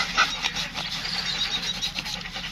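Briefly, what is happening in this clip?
Greyhound panting softly while it is rubbed down by hand.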